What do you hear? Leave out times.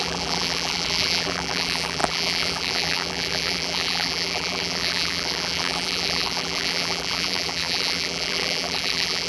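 Steady high hiss.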